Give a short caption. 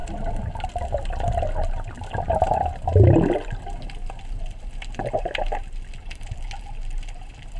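Underwater sound of water moving and bubbles gurgling past the camera.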